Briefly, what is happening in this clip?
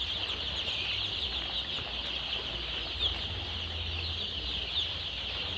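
Kienyeji chickens, a flock cheeping in a dense, continuous high chorus.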